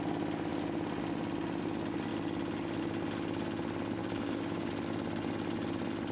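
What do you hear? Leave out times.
Old 8 hp diesel engine driving a small rice mill, running steadily with the mill's machinery in a constant hum.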